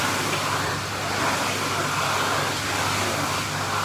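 Steady rushing of churning pool water, with a low steady hum underneath.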